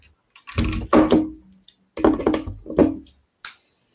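Loose plastic LEGO pieces clattering as a hand rummages through them in a plastic sorting tray, in two short bursts, with a sharp click near the end.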